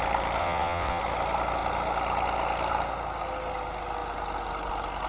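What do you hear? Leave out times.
International Harvester TD-24 crawler dozer's diesel engine running steadily as the machine pushes snow.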